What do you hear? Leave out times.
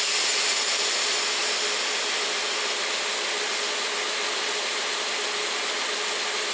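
DE10 diesel-hydraulic locomotive's V12 diesel engine idling steadily while compressed air is let off during the air-system function check.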